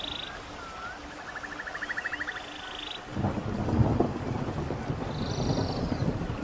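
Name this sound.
thunder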